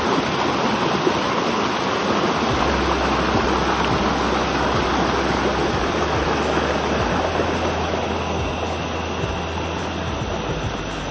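Shallow rocky forest stream rushing and splashing over stones in a steady rush of water, easing a little near the end.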